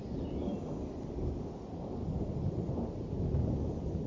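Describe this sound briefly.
Rolling thunder.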